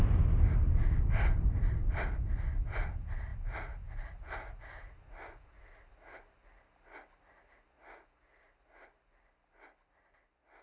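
Fast, rhythmic panting, about two and a half breaths a second, that slows and grows fainter until it dies away near the end. A low rumble fades out under it over the first half.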